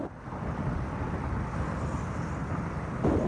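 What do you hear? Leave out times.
Wind buffeting the microphone on a moving motor scooter.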